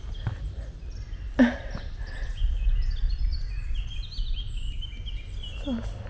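Several songbirds singing, with many short high chirps and trills overlapping, over a steady low rumble of wind or handling noise. One louder sharp sound about one and a half seconds in.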